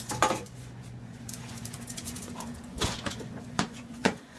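Dog's claws and paws clicking and knocking on stairs as she goes up and down them: a quick cluster of sharp clicks about half a second in and a few more single knocks near the end, over a steady low hum.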